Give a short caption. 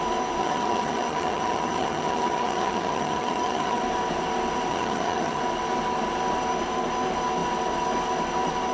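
Metal lathe running steadily under power feed while a small boring bar cuts inside the part: an even machine whine of several steady tones.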